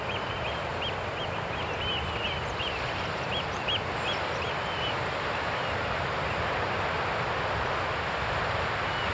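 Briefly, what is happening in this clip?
Steady wind noise.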